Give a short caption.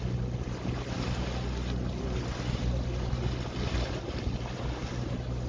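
A boat's engine running steadily under way, a constant hum, under the rush of water along the hull and wind on the microphone.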